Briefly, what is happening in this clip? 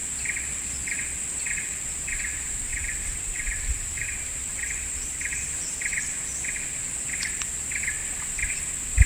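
Tropical forest insects.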